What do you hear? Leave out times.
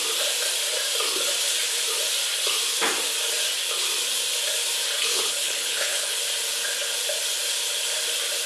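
Bathroom sink faucet running steadily into the basin as a face is washed.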